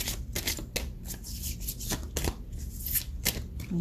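A deck of cards being shuffled by hand: a run of quick, irregular snaps and slides of card against card.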